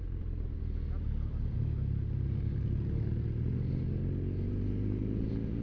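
Motorcycle engine running under way, heard from on board; its pitch climbs steadily through the second half as the bike accelerates.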